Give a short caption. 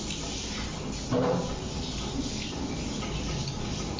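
Eating by hand from a steel plate: fingers mixing and scraping rice against the metal, with chewing, over a steady hiss.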